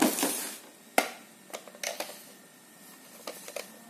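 A plastic CCTV camera being handled out of its cardboard packaging: a short brushing rustle at the start, a sharp plastic click about a second in, then a few lighter taps and knocks.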